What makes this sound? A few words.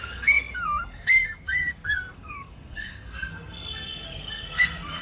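puppy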